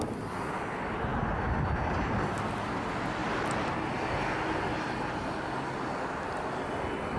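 Freight train cars rolling along the rails: a steady rumble of wheels on track with a few faint sharp clicks and squeaks.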